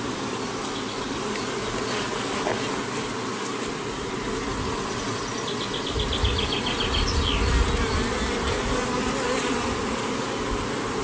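Honeybees buzzing steadily around an open hive and a comb frame covered in bees. A few low bumps come about halfway through, as the wooden frame is handled.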